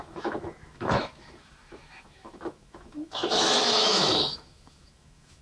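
Hands tapping and pressing the hard plastic body of a canister vacuum cleaner that is switched off: a few short knocks, the sharpest about half a second in. Midway through comes a loud hissing rush that lasts about a second.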